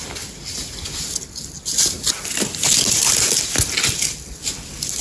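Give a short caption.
Corrugated cardboard strips rustling and scraping while a cat paws and grabs at them, with scattered light taps.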